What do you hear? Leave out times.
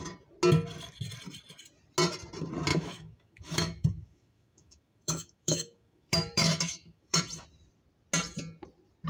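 A metal fork scraping and clinking against the inside of a stainless steel saucepan, scraping out the last of the sauce.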